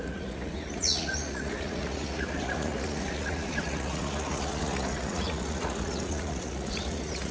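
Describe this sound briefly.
Cat eating chunks of wet food from a plastic tray close up: soft wet chewing and smacking clicks over a steady low background rumble.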